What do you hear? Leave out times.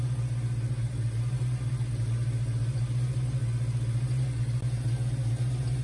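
1990 Ford Mustang GT's 5.0-litre V8 idling steadily just after a cold start. The idle holds steady and does not surge, so the harness fault the owner is hunting does not show itself.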